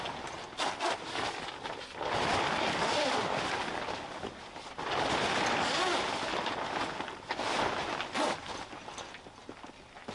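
Heavy canvas walls of an ARB awning room rustling and scraping as they are pulled up and fastened to the awning, in four long bursts with a few sharp clicks between them.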